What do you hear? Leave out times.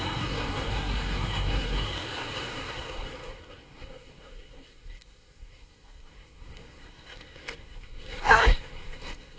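Yamaha DT 200 two-stroke single-cylinder dirt bike engine running under throttle while riding.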